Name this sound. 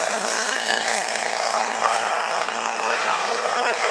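truck engine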